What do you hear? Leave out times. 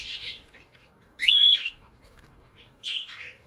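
Budgerigars chirping and chattering.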